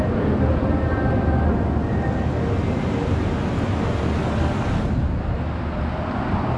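Steady low rumbling background noise of a shopping-mall concourse picked up by a moving handheld camera, with no distinct events.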